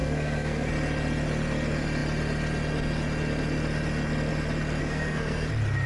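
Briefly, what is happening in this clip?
ATV engine running steadily while riding.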